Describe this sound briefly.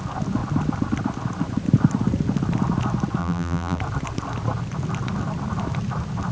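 Underwater noise heard through a compact camera sealed in a soft plastic waterproof case: a dense, irregular low crackling with a steady muffled hiss.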